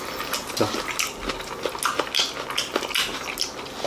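A person chewing a mouthful of tender slow-roasted pork shoulder close to the microphone: faint, irregular small clicks.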